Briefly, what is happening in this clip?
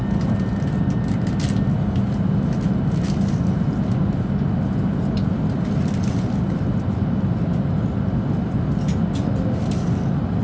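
Passenger-cabin ambience inside a W7 series Shinkansen.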